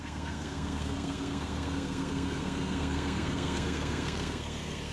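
Large diesel bus engine idling with a steady low hum, growing louder over the first few seconds and easing off slightly near the end.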